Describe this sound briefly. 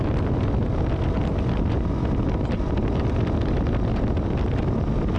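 Wind buffeting the microphone over the steady running of a 2017 KTM 450 EXC Six Days's single-cylinder four-stroke engine under way, with scattered small ticks.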